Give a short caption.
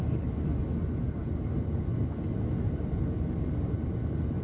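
Boeing 737 cabin noise in the climb: the turbofan engines and the rush of air past the fuselage make a steady, deep noise, with a faint steady whine above it.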